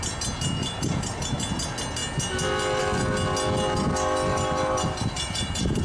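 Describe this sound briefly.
A diesel locomotive's multi-chime air horn, an old cast Nathan P5, blowing the grade-crossing signal: long, long, short, long. Under it runs the steady low rumble of the approaching EMD GP9's engine.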